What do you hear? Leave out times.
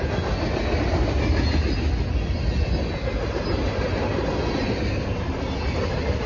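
Mixed freight train rolling past: covered hoppers, a gondola and tank cars, their steel wheels running steadily over the rails.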